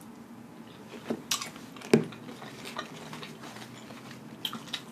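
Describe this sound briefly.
Close-up eating sounds of boiled crawfish: wet sucking and smacking at the mouth and the shells being cracked and peeled by hand, in scattered short noises.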